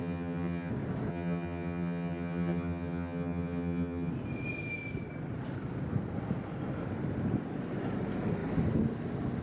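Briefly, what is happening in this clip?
Wind rumbling on the microphone over a steady wash of water noise.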